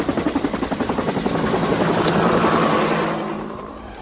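Helicopter rotor beating in rapid, even pulses, swelling and then fading away near the end.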